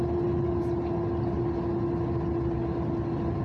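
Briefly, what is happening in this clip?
Steady driving noise of a vehicle cruising on a concrete highway: engine and tyre drone with a humming tone that slowly falls in pitch.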